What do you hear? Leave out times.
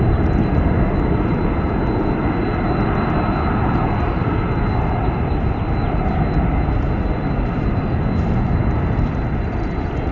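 Jet airliner engines.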